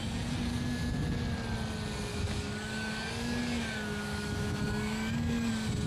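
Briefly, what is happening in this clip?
Electric ducted-fan RC model jet flying overhead, its whine wavering slowly up and down in pitch as it moves and the throttle changes.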